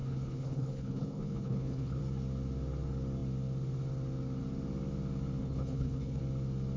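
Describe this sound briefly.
Ford Trimotor's radial engines and propellers droning steadily in cruise flight, heard from inside the cabin.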